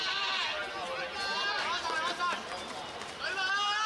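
Several young voices shouting and calling out across a football pitch in short, high, overlapping bursts.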